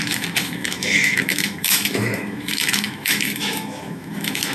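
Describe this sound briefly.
Crinkling and rustling of a small clear plastic packet of guitar picks being opened and handled.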